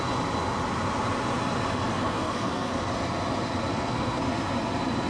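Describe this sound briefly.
Steady rush of airflow around a DG-300 glider's canopy, heard from inside the cockpit, with a faint thin high tone held for the first two-thirds.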